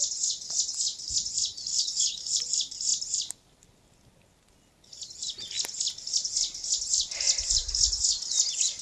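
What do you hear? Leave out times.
A bird singing a fast, high trill of evenly repeated notes in two long runs.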